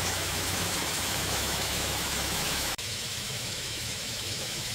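Steady hiss-like background noise. About three seconds in it cuts abruptly to a slightly quieter, different noise.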